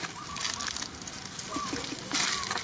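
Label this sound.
birds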